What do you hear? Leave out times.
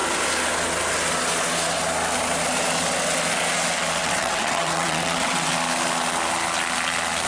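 Helicopter's main rotor and engine running at a steady loud level as it flies low overhead and descends to hover just above the ground, the low hum shifting a little in pitch as it moves.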